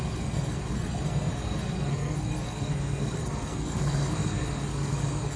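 Steady low drone of running machinery, an even rumble that holds throughout with no distinct tool knocks or clicks standing out.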